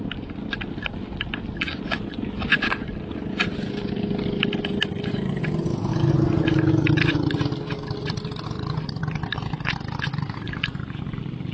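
Bicycle rolling over concrete with a steady rumble and scattered rattling clicks. A motorcycle engine passes close by about five and a half to seven and a half seconds in, the loudest part.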